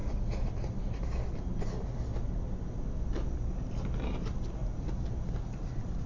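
Close-up chewing of a fried fish sandwich, with scattered wet mouth clicks and soft crackles over a steady low hum.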